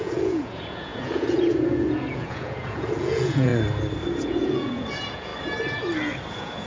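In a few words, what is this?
pigeon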